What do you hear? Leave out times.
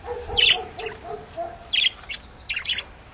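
Caged budgerigars chirping and chattering in short, sharp calls.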